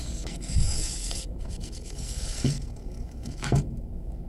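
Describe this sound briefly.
Servo motors in the joints of a myCobot six-axis desktop robot arm running faintly as it plays back a recorded sequence of motions, with a few soft knocks as the joints move.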